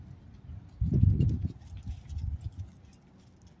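Small clicks and jingles of metal tags and leash clips on small dogs moving on their leashes, with a low rumbling sound about a second in that lasts under a second.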